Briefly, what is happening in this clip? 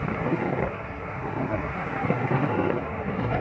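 A vehicle driving steadily along a paved road: engine and road noise with wind buffeting the microphone.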